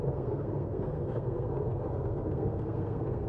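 Steady tyre and wind rumble of a bicycle rolling on asphalt, picked up by a bike-mounted camera, with a few faint ticks and one sharper click near the end.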